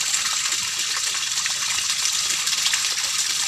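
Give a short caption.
Pumped canal water gushing steadily into a shallow tarpaulin-lined pond, a continuous splashing rush of water onto water.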